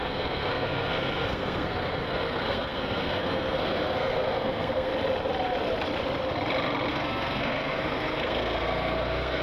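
Yamaha Factor 150's single-cylinder four-stroke engine running as the motorcycle is ridden along a street, with wind and road noise over it. The engine note changes about halfway through as the bike slows, and the low rumble grows stronger near the end as it picks up speed again.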